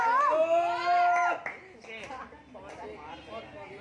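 Excited high-pitched shouts from voices around the sparring, one long 'ohh' held for about half a second and breaking off about one and a half seconds in, then quieter chatter.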